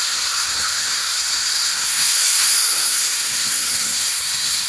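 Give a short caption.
Corded angle grinder cutting through the steel wires of a hog panel. The motor's whine sags in pitch as the wheel bites and recovers between cuts.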